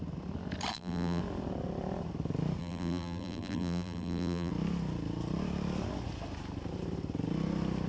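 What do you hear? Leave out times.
Dirt bike engine running under way, its revs rising and falling with the throttle.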